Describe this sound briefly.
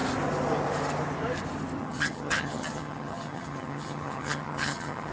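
Indistinct chatter of several people talking at once, mixed with occasional sharp clicks and scrapes of hand trowels working wet concrete.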